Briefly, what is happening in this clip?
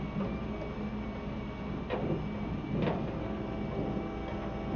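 Steady hum of road traffic and idling vehicles, with several short knocks scattered through it.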